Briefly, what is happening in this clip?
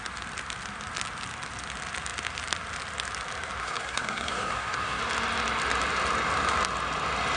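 A steady crackling, pattering hiss like light rain throughout, while an InterCity train hauled by a class 101 electric locomotive approaches.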